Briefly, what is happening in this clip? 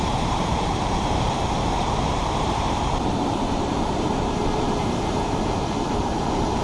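Mountain creek rushing steadily through a narrow rock gorge, a constant white-water roar.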